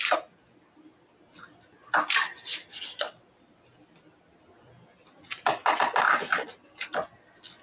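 Paper and card being handled and shifted on a cutting mat: short rustles and scrapes in several bursts, the loudest about five and a half seconds in.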